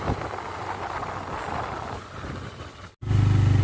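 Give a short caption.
Riding on a moving motorcycle: wind rushing over the microphone with engine and road noise.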